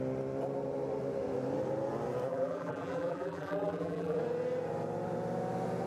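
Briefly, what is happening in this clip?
Motorcycle engines under way. The Kawasaki Z750's inline-four rises in pitch as it accelerates, falls as it slows, and rises again, with other bikes' engines overlapping at different pitches.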